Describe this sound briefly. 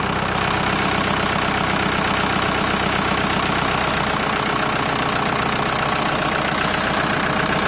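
Kubota tractor's diesel engine running steadily.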